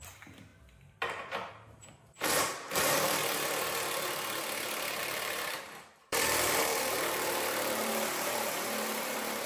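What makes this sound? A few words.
power drill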